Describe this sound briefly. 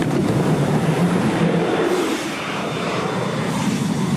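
Steady noise of heavy engines running.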